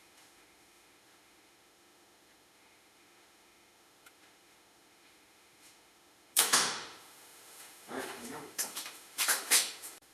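A compound bow is shot about six and a half seconds in, after a long, quiet hold at full draw. It makes a sharp, loud crack as the string is released, and a second hit follows a fraction of a second later as the arrow strikes the Bulldog target.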